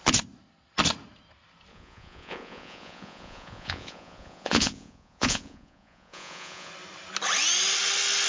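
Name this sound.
power saw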